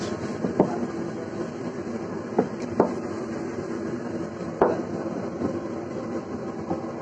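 Four sharp knocks on a wooden work table, two close together in the middle, over a steady background hum.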